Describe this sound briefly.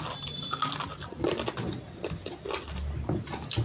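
Close-up wet squelching and clicking of fingers mixing rice with curry gravy on a steel plate, mixed with chewing and lip smacks. Many short, sharp clicks run throughout.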